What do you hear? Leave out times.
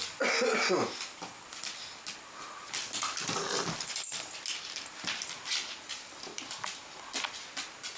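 Two dogs playing.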